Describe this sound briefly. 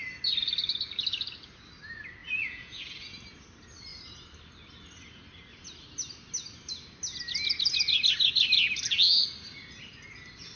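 Several birds singing together.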